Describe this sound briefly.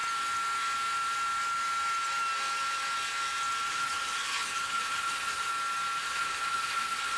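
Helicopter cabin noise in flight: a steady high-pitched whine over a constant rushing sound.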